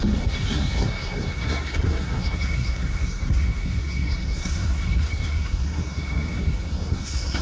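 Hyundai dump truck running with its bed raised while a load of soil slides out onto the pile: a steady low rumble with a faint steady high whine, and one sharp knock about three seconds in.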